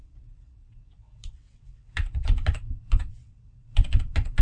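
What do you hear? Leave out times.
Typing on a computer keyboard: bursts of rapid keystrokes broken by short pauses.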